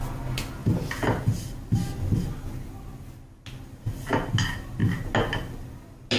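Wooden rolling pin rolling and knocking on a round stone rolling board as small oiled puris are rolled out: a scatter of irregular taps and light thuds.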